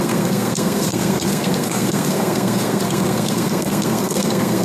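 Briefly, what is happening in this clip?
Four-week-old puppies eating at a bowl: faint, irregular little clicks and smacks of chewing and lapping, over a faint steady low hum.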